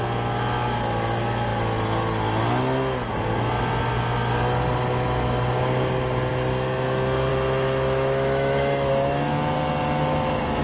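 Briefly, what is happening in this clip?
Snowmobile engine running under way across snow.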